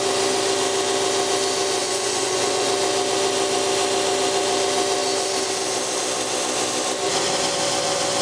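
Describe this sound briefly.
Knife-making belt grinder starting up.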